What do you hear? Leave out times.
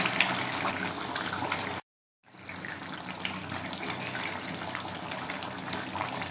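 Kofta curry simmering in an aluminium pan on a gas stove, its thick gravy bubbling and popping with small crackles throughout.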